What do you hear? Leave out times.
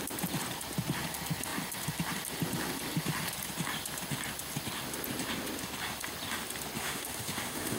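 Hoofbeats of a Quarter Horse gelding under saddle moving around a sand arena, an even rhythm of soft strikes.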